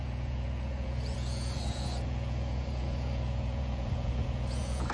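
An engine idling steadily with a low drone. A short high whine comes about a second in and lasts about a second, and there is one sharp knock near the end.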